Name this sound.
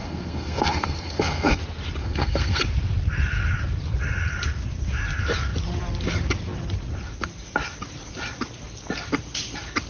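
animal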